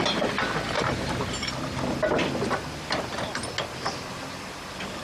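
Scattered clicks and knocks from the coupling gear between two narrow-gauge railway vehicles as it is worked by hand, getting quieter toward the end.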